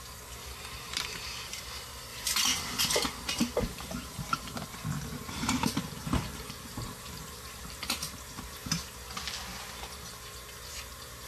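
Irregular light clicks and knocks of handling, most of them bunched between about one and a half and five and a half seconds in, then a few scattered ones.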